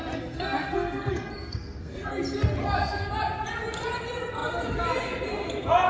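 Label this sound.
basketball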